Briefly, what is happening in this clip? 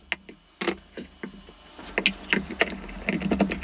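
A wooden block being knocked into place on a workshop jig and clamped down with one-handed bar clamps.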